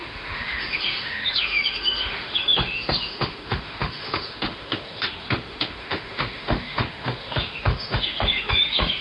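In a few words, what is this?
tapping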